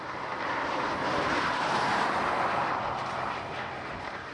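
A vehicle passing on the highway close by: road noise swells to a peak about two seconds in, then fades away.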